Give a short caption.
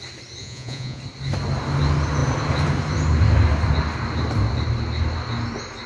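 An insect keeps up a high, steady, fast-pulsing trill.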